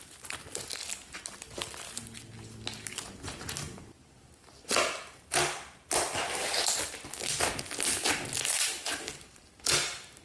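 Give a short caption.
Hands squeezing, pressing and folding glossy slime mixed with small foam beads: irregular wet crackling and sharp air-pocket pops, with two short pauses.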